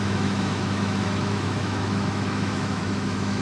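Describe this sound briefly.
Diesel engines of a John Deere tractor pulling a grain cart and a John Deere S785i combine harvester running steadily under load, a constant low engine drone with the rush of the combine's machinery over it.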